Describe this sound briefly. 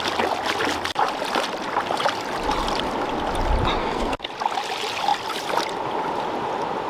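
River water running steadily over stones, with repeated bouts of sloshing and splashing as pieces of animal tripe are dipped and swished in the current to wash them.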